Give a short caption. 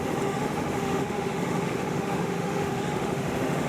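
A concrete mixer's small diesel engine running steadily at constant speed and turning the loaded mixing drum.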